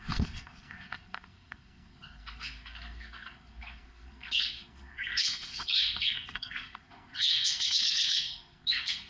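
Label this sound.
cockatiel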